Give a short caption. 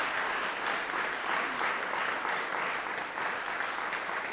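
Audience applauding.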